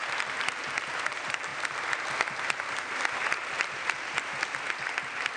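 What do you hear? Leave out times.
Large audience applauding.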